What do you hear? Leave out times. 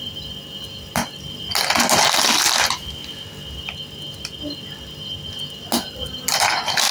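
Parle-G biscuits and their opened wrapper handled by hand: three short spells of crinkling and crunching, with a few single sharp clicks between, over a faint steady high whine.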